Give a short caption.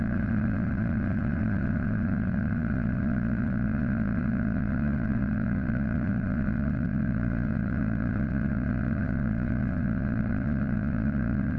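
BMW G650GS single-cylinder motorcycle engine running at a steady cruising speed on the open road.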